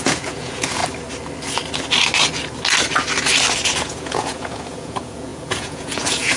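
Pages of an album photobook being turned and handled by hand: a few soft paper swishes and rustles.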